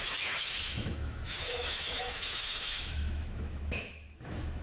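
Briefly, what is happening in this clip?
Compressed-air blow gun giving three blasts of hissing air.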